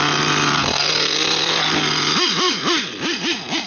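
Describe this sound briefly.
Kyosho Inferno NEO ST 3.0 1/8-scale nitro stadium truck's glow engine revving up and down in bursts as the truck is driven, its pitch rising and falling.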